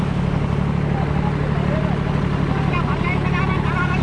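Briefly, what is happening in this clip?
A tractor engine running steadily with a low drone, over surf breaking on the shore and scattered distant voices calling.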